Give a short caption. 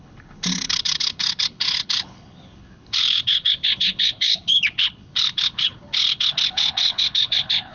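Common iora (sirtu) singing vigorously. Each phrase is a quick run of sharp repeated notes.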